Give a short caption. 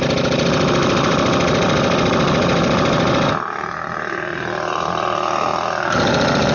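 Pneumatic hammer splitter running in a drilled hole in a stone block, a loud continuous mechanical rattle.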